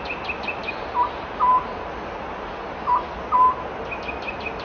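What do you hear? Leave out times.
Oriental scops owl singing.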